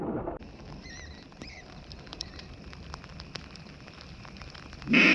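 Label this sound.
duck call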